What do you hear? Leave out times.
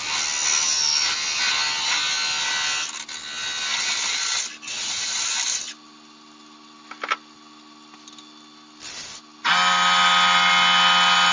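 Black walnut sphere being turned on a wood lathe, with a tool cutting and scraping the spinning wood in spells over a low machine hum.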